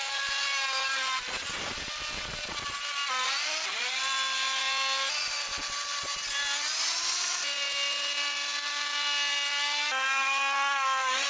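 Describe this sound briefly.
Handheld electric plunge router running, its motor whine dipping in pitch and climbing back again and again as the bit cuts into the wooden door frame.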